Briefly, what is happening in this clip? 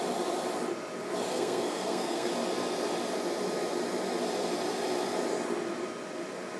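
Vacuum cleaner running steadily, its floor head pushed over carpet.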